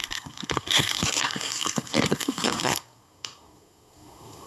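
Fingers handling a phone and rubbing close to its microphone: a run of crackling, scraping bursts for about three seconds, then the sound drops away almost to nothing, with one faint click soon after.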